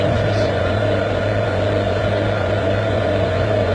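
Vacuum pump running with a steady hum, pulling a vacuum on a flask of water so that the water boils and freezes at the same time.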